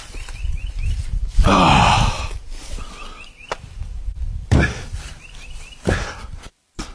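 A man's loud sigh of exertion about one and a half seconds in while handling split firewood, then footsteps in dry leaves and two sharp knocks of firewood a little later. The sound cuts out completely twice near the end.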